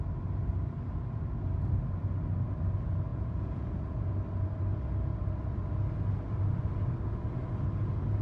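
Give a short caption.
Mercedes-Benz 300TD turbodiesel cruising at highway speed, heard from inside the cabin: a steady engine drone mixed with road and wind noise.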